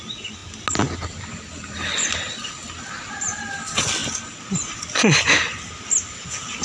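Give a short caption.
Rural outdoor ambience: faint bird chirps over a steady faint high hum, broken by a few brief, sharp sounds.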